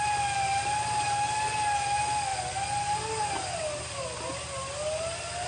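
Off-road 4x4 winch whining steadily under load over a running vehicle engine. Its pitch sags about two-thirds of the way through, then recovers.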